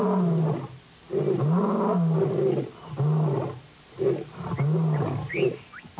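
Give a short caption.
A male lion's roaring bout: several long, deep moans.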